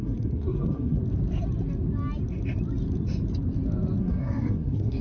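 Steady road and engine rumble inside a moving car's cabin, with faint children's voices now and then.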